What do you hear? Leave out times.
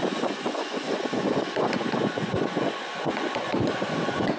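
Steel wood chisel cutting a notch into a timber block: an irregular string of sharp knocks and cracks as the blade bites in and chips split away, over a steady background hiss.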